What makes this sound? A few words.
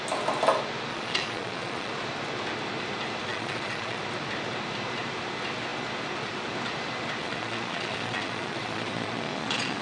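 background noise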